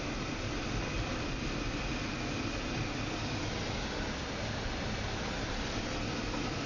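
Steady road and engine noise inside a moving RV's cab at cruising speed: tyres rolling on the pavement and the engine running, without letup.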